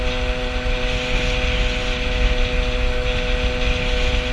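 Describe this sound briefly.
Peugeot 103 moped's 50cc two-stroke single-cylinder engine running at a steady cruising speed, its note holding pitch, with wind rumble on the microphone.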